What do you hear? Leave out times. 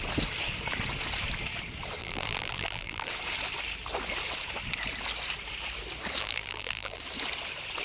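A pair of bullocks wading through a flooded paddy field as they pull a plough, with repeated irregular splashing of water and mud under their hooves and the plough. Wind rumbles on the microphone throughout.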